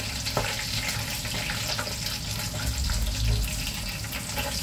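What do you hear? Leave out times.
Ungkep chicken pieces frying in shallow oil in a wok: a steady crackling sizzle with clicks of metal tongs against the pan.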